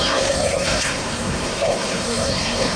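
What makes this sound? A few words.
bird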